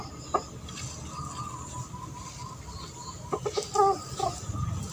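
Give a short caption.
Chickens clucking.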